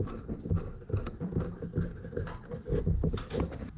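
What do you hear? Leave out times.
Hand-held Phillips screwdriver turning small screws into a pine picture frame to tighten metal offset clips over the backing. It comes as irregular runs of small clicks, scrapes and knocks as the clips are rotated and the frame is handled on the workbench.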